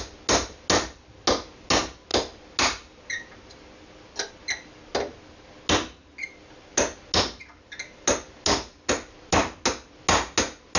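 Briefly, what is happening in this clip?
Hammer striking a pin punch, driving a roll pin out of an Arctic Cat roller secondary clutch held in a vise.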